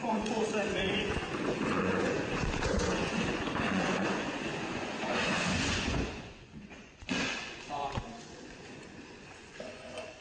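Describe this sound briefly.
Razor drift trike rolling and sliding across a concrete floor, its hard rear wheels scraping.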